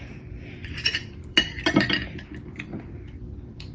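A handful of light clinks and taps from a table knife on a plate and a glass hot-sauce bottle being picked up, the sharpest a little after one and a half seconds in.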